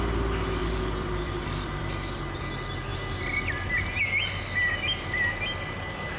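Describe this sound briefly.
A Syntus LINT 41 diesel railcar crossing over the level crossing and running away, its engine note falling slowly as it goes.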